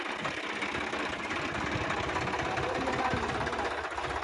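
Sonalika Supreme DI-50 RX tractor's diesel engine running steadily.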